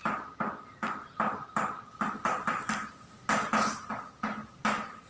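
Chalk writing on a blackboard: a quick, irregular run of short taps and scrapes, about three a second.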